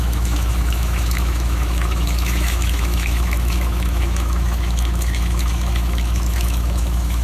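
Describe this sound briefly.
Used resin-printing wash alcohol poured in a steady stream through a paper paint strainer in a funnel, trickling into a glass jar.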